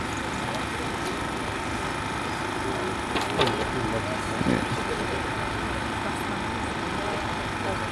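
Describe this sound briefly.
Portable petrol generator running with a steady hum.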